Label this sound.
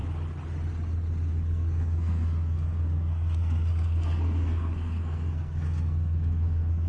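waves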